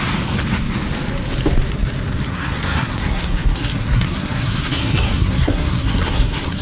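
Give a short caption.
Tongsheng TSDZ2 mid-drive e-bike motor pulling up a dirt climb with a thin steady whine, under wind rumble on the microphone and tyre crackle over loose gravel.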